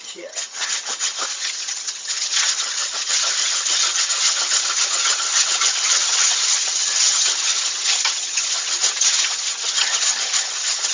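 Handsaw cutting through a tree branch, steady back-and-forth strokes that start about half a second in and keep going without a pause.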